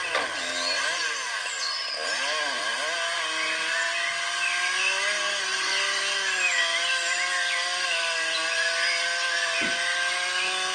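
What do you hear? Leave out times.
Small motor running steadily with a buzzing whine whose pitch wavers up and down, driving a chainsaw-shaped automaton.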